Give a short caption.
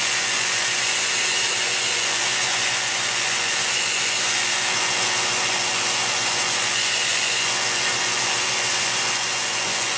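Belt grinder running steadily while the hardened steel adze blade is held against the belt over the contact wheel, the fine finish grind after heat treating.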